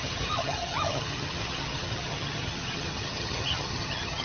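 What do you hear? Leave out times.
Fountain jets splashing into a stone pool, a steady watery hiss with a low rumble of wind on the microphone.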